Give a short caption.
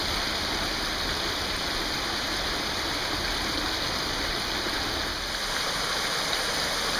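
Warren Creek rushing and splashing over mossy rocks in small cascades.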